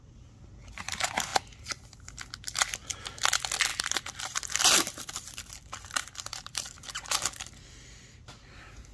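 The foil wrapper of a 2020-21 Upper Deck Series 2 hockey card pack being torn open by hand, crinkling and ripping for about six seconds, loudest around the middle.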